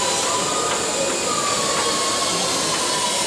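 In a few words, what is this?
machinery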